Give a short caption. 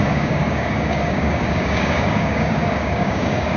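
Steady engine drone and tyre noise heard inside the cab of a heavy vehicle driving on a wet road.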